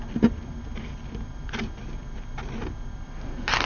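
A few faint, scattered clicks and taps of small objects being handled on a tabletop, over a low steady hum, with a brief soft rush near the end.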